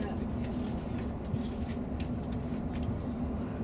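Inside a coach cruising on a motorway: steady engine and road drone with a constant low hum, and a few short rattling clicks about halfway through.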